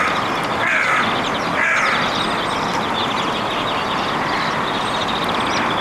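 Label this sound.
crow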